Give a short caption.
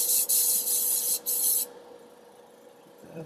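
Airbrush spraying paint in bursts of hiss as the trigger is pressed and released, about five sprays with short gaps between.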